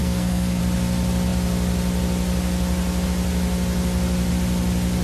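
Steady hiss with a low electrical hum from blank videotape playback, cutting in abruptly right at the start.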